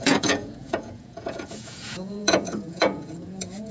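Sharp metallic clicks and clinks of a wrench being fitted to and worked on the nut of a Suzuki Multicab's drag link at the center post, about half a dozen irregular knocks.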